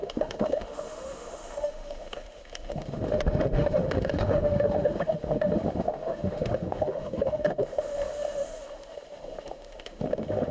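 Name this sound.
water bubbles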